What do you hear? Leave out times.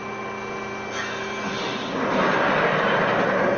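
Amada HFB-125 hydraulic press brake cycling.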